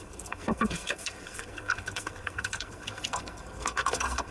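A spoon scraping crème fraîche out of a plastic tub and tapping it off into a pot of stew: scattered light clicks and knocks, the loudest a pair about a second in and a quick cluster near the end.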